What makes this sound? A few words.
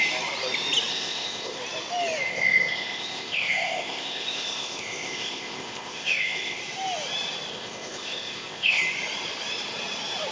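bird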